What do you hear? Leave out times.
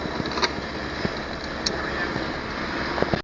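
Johnson 90 hp outboard motor running slowly, a steady low hum with water and wind noise.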